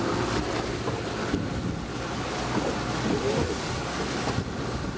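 Small tour boat under way at sea: a steady rush of wind on the microphone and water splashing along the hull, with the boat's motor running underneath.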